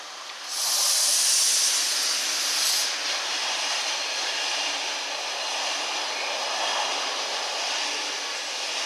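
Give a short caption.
Intermodal freight train of container flat wagons passing through at speed.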